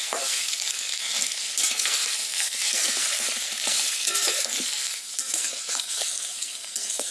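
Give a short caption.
Mutton pieces sizzling in hot oil in a steel kadai, stirred and scraped with a steel spoon that clinks against the pan.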